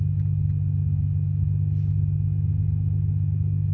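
A 40 Hz test tone played through a car subwoofer: a steady deep hum with strong overtones. The amplifier's input sits just above the roughly 2.5 V point where its output starts to distort.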